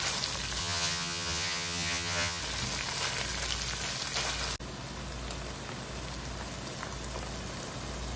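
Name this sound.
frying food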